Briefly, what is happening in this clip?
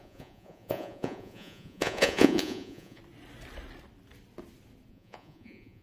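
Plastic handling noises and small clicks on a Lefant F1 robot vacuum.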